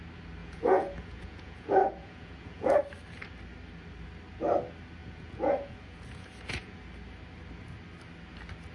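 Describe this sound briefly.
A dog barking.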